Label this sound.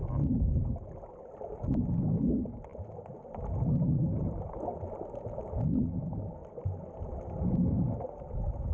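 underwater noise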